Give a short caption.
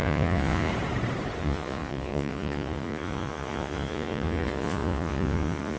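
Steady road traffic passing on a busy city road.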